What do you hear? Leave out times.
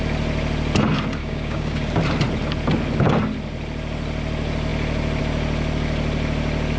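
Kubota BX24 compact tractor's diesel engine idling steadily, with several sharp wooden knocks and clatters as sawmill slabs are pulled off a trailer.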